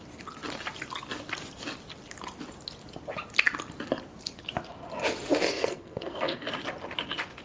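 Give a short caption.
Close-miked eating of a spicy soft tofu stew with ramen noodles: chewing and slurping noodles, with many light clicks from wooden chopsticks and a wooden spoon.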